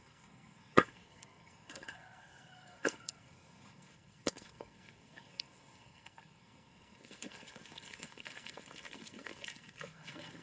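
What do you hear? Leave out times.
Green bananas dropped one by one into a steel cooking pot, a handful of sharp clunks.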